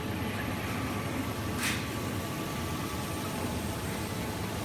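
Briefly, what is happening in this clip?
Rubber-sheet hanging-bar cooling line running: a steady machinery din over a constant low hum.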